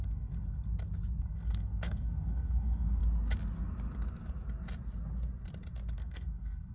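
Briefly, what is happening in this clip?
Small knife blade whittling cedar wood: a long run of short, crisp slicing and scraping cuts as thin shavings come off, over a steady low rumble.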